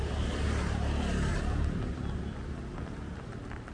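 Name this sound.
motorcycle traffic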